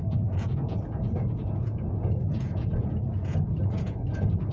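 Inside a moving vintage railway carriage: a steady low rumble of the wheels on the track, with frequent irregular clicks and rattles from the running gear and the coach.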